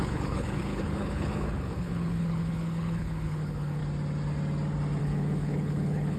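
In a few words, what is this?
car engine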